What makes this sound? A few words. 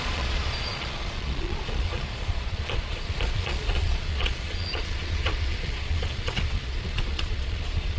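hand tools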